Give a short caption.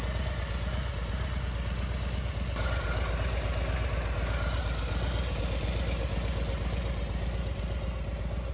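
A 2022 Harley-Davidson Low Rider ST's stock Milwaukee-Eight 117 V-twin idles steadily through its exhaust. It was just started already warm.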